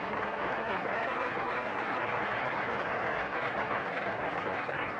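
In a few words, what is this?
audience applause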